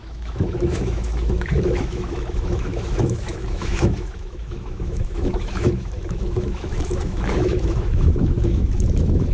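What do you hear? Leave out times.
Kayak paddle strokes splashing and dripping into the water, with a low rumble of wind on the microphone.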